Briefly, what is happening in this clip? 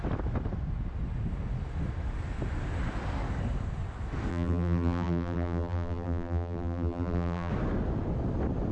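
Wind buffeting the microphone of a camera on a moving road bicycle: a loud, steady rush of noise.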